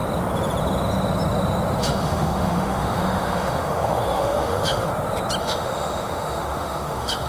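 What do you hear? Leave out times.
Outdoor ambience.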